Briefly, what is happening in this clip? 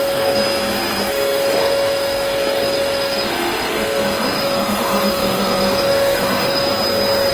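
Dyson DC04 upright vacuum cleaner running while vacuuming carpet: a steady rush of air under a constant motor whine.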